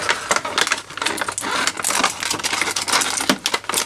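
Irregular rustling and clicking as a pack of foil-art transfer foil sheets and small craft items are handled and gathered up on a work table.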